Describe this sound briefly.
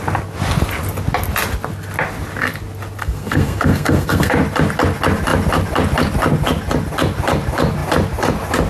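Kitchen knife slicing a red chilli on a wooden chopping board.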